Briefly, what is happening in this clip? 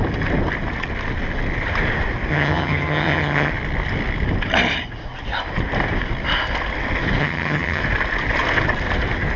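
Wind buffeting a GoPro Hero3's microphone while a Commencal Supreme downhill mountain bike rattles and its tyres rumble over a rocky gravel trail at speed. The noise is steady.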